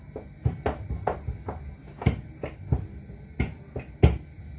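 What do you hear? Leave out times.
Roti dough being worked by hand on a kitchen counter.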